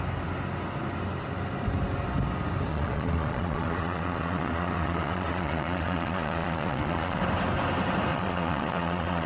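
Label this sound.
tractor engine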